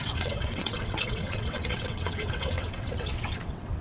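Cooling water from the HPA compressor's circulation hose trickling and splashing into a bucket of water, a steady patter that thins out about three and a half seconds in.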